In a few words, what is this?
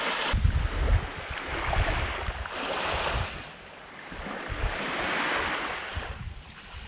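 waves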